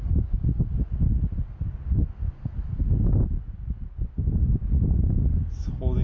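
Wind buffeting the microphone: irregular low gusts and thumps without any steady tone.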